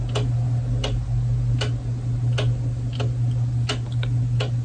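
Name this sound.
turn signal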